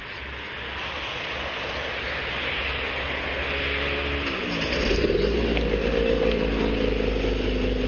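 Vermeer SC60TX stump grinder's engine being brought back up to speed. It grows steadily louder for about five seconds, then steps up to a louder, steady run at working speed.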